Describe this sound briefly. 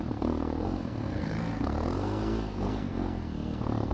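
Honda CRF250L's single-cylinder four-stroke engine being ridden hard on a dirt trail, its pitch rising and falling with throttle and gear changes.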